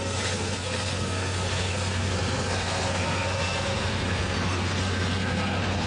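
Diesel locomotives of a BNSF coal train running past: a steady, loud low engine drone over a wide rushing noise.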